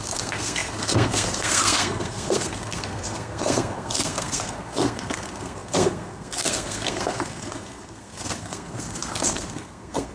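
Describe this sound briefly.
Fluffy slime packed with foam beads being pressed and stretched by hand, crackling and snapping as it pulls apart.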